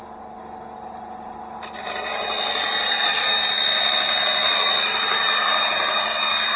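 Einhell TC SB 200/1 benchtop bandsaw running with a steady hum, its blade cutting through a plywood sheet for about five seconds: the cutting noise, with a high whine in it, comes in sharply about two seconds in and stops abruptly.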